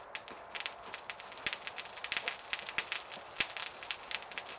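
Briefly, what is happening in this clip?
Dense, irregular crackling and clicking with sharper knocks among it, from hammer blows and scale on the hot leaf-spring steel axe head on the anvil.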